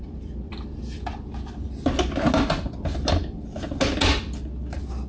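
A handful of light knocks and clicks of a plastic blender jar and lid being handled, the loudest a little past halfway. The blender motor does not run: the jar is not seated properly, so the safety lock keeps it from starting.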